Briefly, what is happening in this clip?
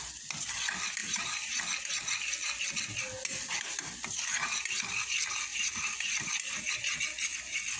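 Wooden spatula stirring and scraping a thick spiced masala paste around an aluminium pot, with rapid scrapes and knocks against the metal over a light sizzle of oil. The paste is being fried down until it turns thick.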